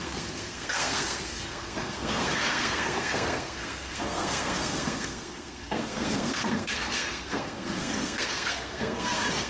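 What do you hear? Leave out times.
Long metal spatulas scrape and clatter against giant frying woks as kerupuk crackers are stirred and tossed in hot oil. The strokes come irregularly, over a steady sizzle of frying.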